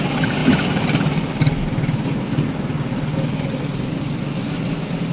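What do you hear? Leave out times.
Steady low hum of a car's engine and tyres, heard from inside the cabin while driving slowly.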